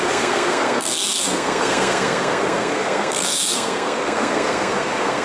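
Creek water running through a corrugated metal culvert: a steady rushing hiss, with two short, sharper hisses about half a second in and again about three seconds in.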